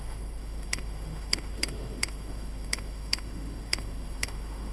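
Computer mouse clicking, a sharp click roughly every half second at an uneven pace, over a low steady background hum.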